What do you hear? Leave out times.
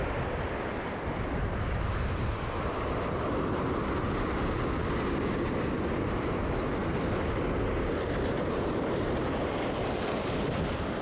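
Ocean surf breaking and washing over rocks, with wind buffeting the microphone: a steady, unbroken roar.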